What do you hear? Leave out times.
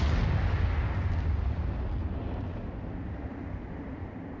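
A deep explosion boom lands right after a brief rushing swell.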